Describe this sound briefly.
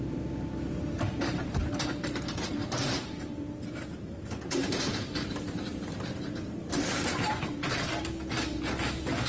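Caterpillar 308 mini excavator's diesel engine running steadily as the machine swings and works its bucket, with a dozen or so sharp knocks and cracks of wood and brush scattered through.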